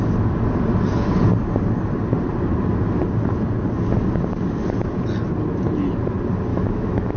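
Steady engine and tyre noise of a moving car, heard from inside the cabin.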